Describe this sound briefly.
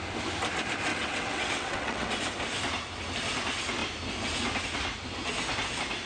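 EF66 electric locomotive and its long container freight train passing.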